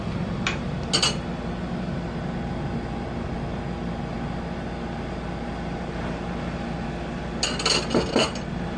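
Metal spoon clinking against dishware while oil is spooned over fish in a ceramic baking dish. A couple of light clinks come about half a second in, and a quick run of louder clinks comes near the end, over a steady low hum.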